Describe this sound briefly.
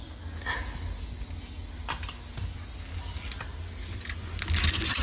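Claw machine's small electric drive motors whirring.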